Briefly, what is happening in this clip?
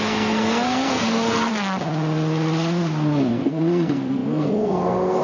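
Rally cars on a gravel special stage passing one after another, engines revving hard through the gears. The pitch climbs and drops with each shift, over and over.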